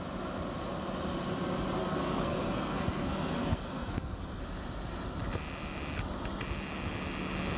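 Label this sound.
diesel engine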